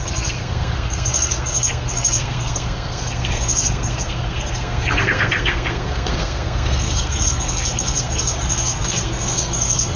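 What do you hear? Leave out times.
American robin nestlings begging for food.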